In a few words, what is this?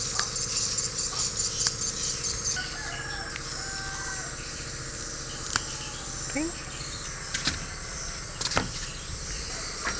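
insects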